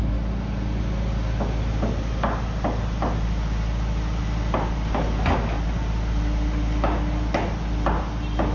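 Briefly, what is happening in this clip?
John Deere mini excavator's diesel engine running steadily while the bucket digs a trench in rocky soil, with repeated short knocks and scrapes from the bucket and stones.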